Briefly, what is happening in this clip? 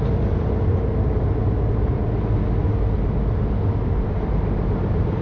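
Steady low engine rumble with a droning hum that fades in and out several times.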